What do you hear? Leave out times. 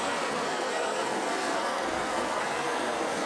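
AgustaWestland AW169 and AW109 Trekker twin-turbine helicopters flying past together: a loud, steady mix of turbine and rotor noise.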